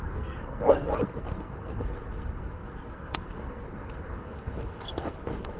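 Wind rumbling on the microphone, with rustles of a person's clothing as he moves, loudest about half a second in, and a few soft clicks and one sharp tick midway.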